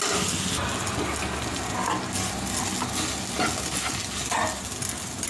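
Flat spatula stirring and scraping a mashed potato and onion filling in a nonstick kadhai over a steady frying sizzle, with occasional sharp taps of the spatula against the pan, the loudest about a third of half a second in.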